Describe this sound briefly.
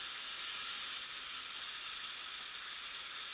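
Dental suction running with a steady hiss and a faint high whine.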